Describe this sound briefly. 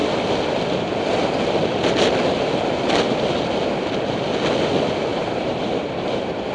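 Wind rushing over a bicycle helmet camera's microphone as the rider rolls along, a steady noise that swells and eases.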